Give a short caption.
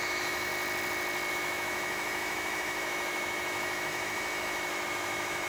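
Chevrolet Ecotec engine idling, heard up close in the engine bay, with a steady whine over the running noise.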